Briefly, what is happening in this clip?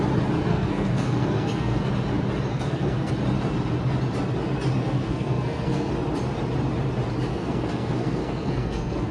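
New York City Subway 4 train running away along the track in an underground station, its wheels clicking over rail joints under a steady low hum, slowly fading.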